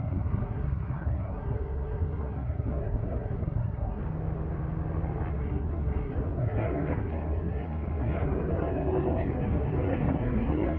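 Electric standing fan running close by: a steady motor hum with the even rush of air from its blades.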